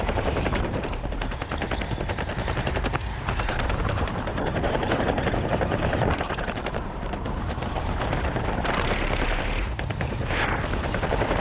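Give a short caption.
Airflow buffeting the microphone of a camera worn by a skydiver descending under an open parachute.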